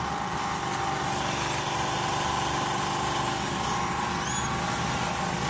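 Office photocopier running steadily through a copy job: an even mechanical hum with a constant high tone.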